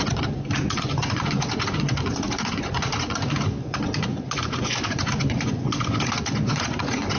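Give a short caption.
Steady typing on an i-Rocks IK6 Crystal USB keyboard.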